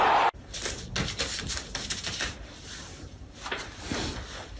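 A loud roar cuts off suddenly about half a second in. Soft, irregular rustling and tapping follow as a hand lays a strip of paper over a cat on a wooden floor.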